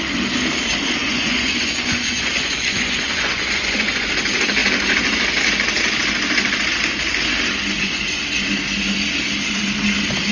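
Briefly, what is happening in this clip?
A C-cell battery-powered Tomy Toby toy tram engine's small electric motor and gears whirring steadily as it runs around plastic track.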